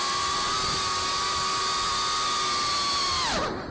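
FPV quadcopter's brushless motors and propellers whining steadily at high throttle, heard through the onboard camera. About three and a half seconds in, the throttle is cut as the quad rolls into a dive, so the whine falls sharply and quietens; it climbs back in pitch right at the end as the throttle comes up again.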